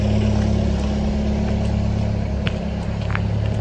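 A parked van's engine idling steadily, a low even hum, with two faint clicks in the second half.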